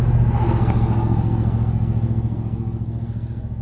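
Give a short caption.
A motor vehicle's engine passing close by.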